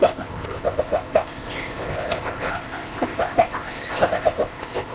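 Chickens clucking: short clucks, some single and some in quick runs of three or four.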